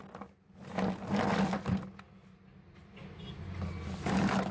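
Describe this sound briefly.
Chunks of roasted clay clattering and sliding against one another and the sides of a plastic bucket as it is tipped and shaken, in three bursts, over a low steady hum.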